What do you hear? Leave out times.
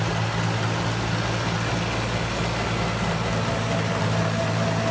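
Yanmar Ke-2 compact tractor's diesel engine running steadily under load while its rear rotavator tills the soil.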